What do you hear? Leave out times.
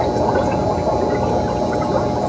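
Air-driven aquarium sponge filters bubbling and gurgling steadily, with a steady hum underneath.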